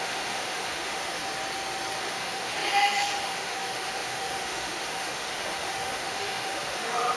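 Steady room hum with a thin high tone running under it, and two brief distant voices, one about two and a half seconds in and one near the end.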